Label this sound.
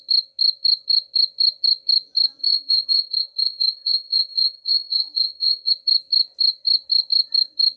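cricket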